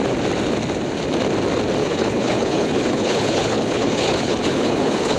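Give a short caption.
ATV engine running steadily under way, heard from the rider's seat.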